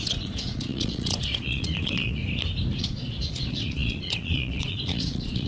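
Hedgehog chewing dry cat-food kibble: faint, irregular crunching clicks, over continuous chirping of birds in the background.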